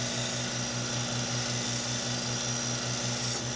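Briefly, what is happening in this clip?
Belt grinder running steadily, its electric motor humming under the hiss of the moving belt.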